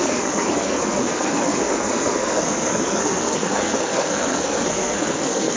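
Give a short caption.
Shallow stream rushing and splashing over rocks: a steady, even water noise.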